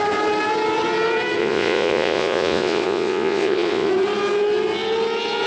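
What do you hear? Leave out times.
Several 600cc micro sprint cars racing together, their high-revving motorcycle engines running hard. The pitch of each wavers up and down as the throttles are worked.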